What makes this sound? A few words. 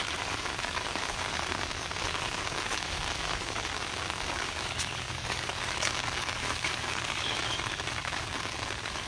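rain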